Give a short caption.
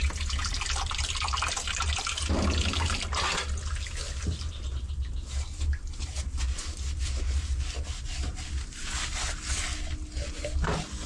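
Water running and splashing, with intermittent knocks and clatter of things being handled.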